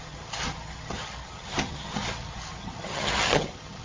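Hydraulic clutch pedal being pressed down by hand through its free play. The pedal and its linkage give a few faint clicks and knocks over a steady low hum.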